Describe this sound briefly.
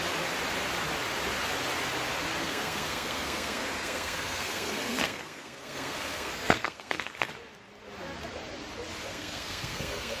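Fireworks-castle spark wheels and fountains burning.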